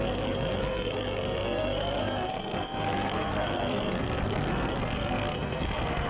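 Racing quadcopter's Cobra 2204 2300kv brushless motors spinning Dalprop 5040 three-blade props: a loud whine over a rushing hiss, its pitch dropping about a second in, rising again around two seconds, dipping near four seconds and climbing near the end as the throttle changes. Heard through the analog FPV video link, so the sound is cut off above the upper treble.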